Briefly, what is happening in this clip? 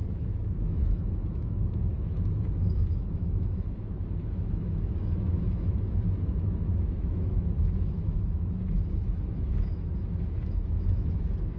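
Car driving along the road: a steady low rumble of tyres and engine.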